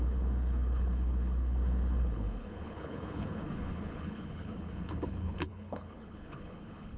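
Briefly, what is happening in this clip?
Boat motor running with a low hum.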